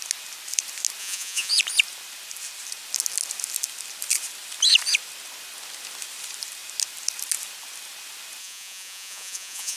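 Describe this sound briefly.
Ospreys at the nest giving short, high chirping calls in scattered bursts, with sharp clicks in between.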